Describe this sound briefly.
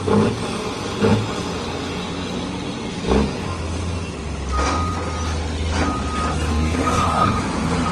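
Heavy earthmoving machinery working.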